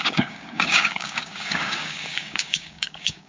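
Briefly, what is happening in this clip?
Rustling and crinkling handling noise with scattered sharp clicks and knocks.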